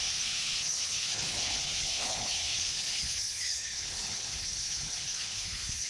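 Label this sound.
MIG welder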